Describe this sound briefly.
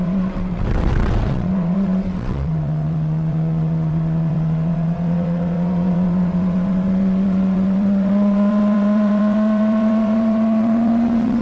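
Track car's engine heard from inside the cabin under hard acceleration.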